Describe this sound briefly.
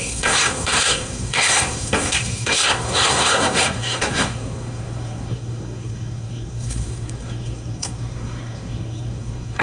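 Metal spatula scraping across a hot Blackstone flat-top griddle, shoving sizzling fajita peppers and onions onto a sheet pan.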